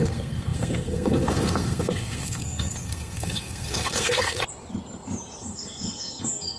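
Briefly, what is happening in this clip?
Water running and splashing into a perforated stainless-steel colander as button mushrooms are rinsed.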